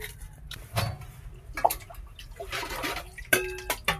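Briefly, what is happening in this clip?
Chickens clucking in short pulsing calls, over scattered clicks and taps of hands and steel bowls during a meal eaten by hand.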